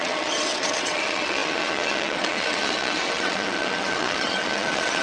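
Diesel-electric locomotive engines running at the depot: a steady, loud engine drone with a few held tones over it, and a lower tone joining about three and a half seconds in.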